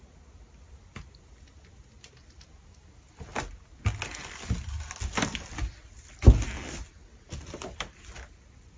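Footsteps and knocks on a wooden barn floor, starting about three and a half seconds in, irregular, with one heavier low thump a few seconds later.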